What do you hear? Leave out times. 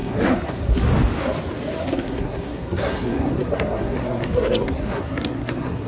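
Supermarket ambience: scattered, indistinct voices of shoppers over a steady low rumble.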